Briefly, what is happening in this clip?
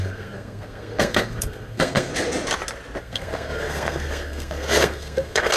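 Airsoft gunfire: scattered single shots and short strings.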